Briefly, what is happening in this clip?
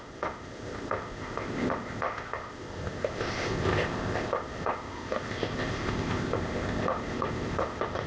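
Irregular sharp taps and clicks with rubbing and scraping from hands working on a white face mask.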